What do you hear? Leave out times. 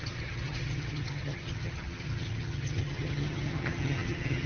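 Steady rain falling.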